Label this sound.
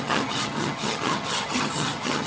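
hand saw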